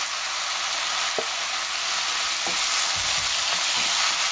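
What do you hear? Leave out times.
Sliced bottle gourd sizzling in hot oil in a nonstick frying pan while being stirred with a wooden spatula, with a few light knocks.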